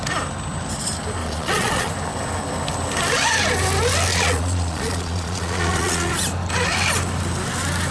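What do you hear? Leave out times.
Electric motor and drivetrain of a Traxxas TRX-4 RC crawler humming at low speed, its pitch shifting as the throttle changes, while the tyres scrabble and crunch over rocks and dry leaves in short bursts.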